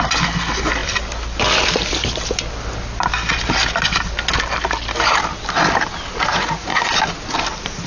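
Wet squelches and slaps, irregular and short, as hands rub marinade into whole fish and lay them in a clay bowl.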